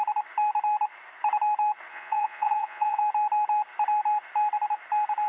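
Morse code beeping: a single high tone keyed on and off in quick dots and dashes, in irregular groups, over a faint hiss.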